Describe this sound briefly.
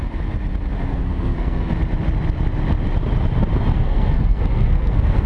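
Weight-shift ultralight trike in flight: its pusher engine and propeller running steadily under heavy wind rush on the wing-mounted microphone.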